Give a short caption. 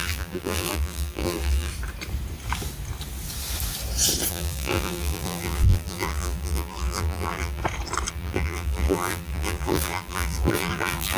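Close-up eating sounds: a wooden spoon scraping and clicking against a plastic meal tray, with chewing, in many short irregular strokes.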